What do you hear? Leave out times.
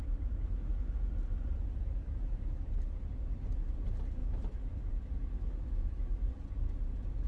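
Steady low rumble of a vehicle driving on a wet road, heard from inside the cab.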